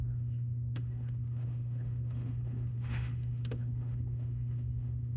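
Hand ink roller rolled back and forth through tacky oil-based printing ink on a zinc plate, spreading the ink evenly, with a few faint rasps. A steady low hum runs underneath.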